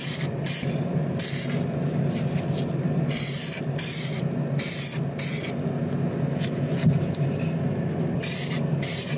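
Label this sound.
paint sprayer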